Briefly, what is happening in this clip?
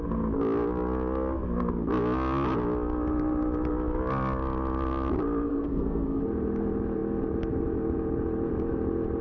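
Yamaha R1 sport bike's inline-four engine on the road.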